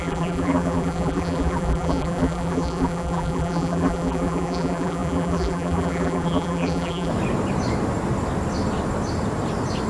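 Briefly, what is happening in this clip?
Steady outdoor background noise, strongest in the low end.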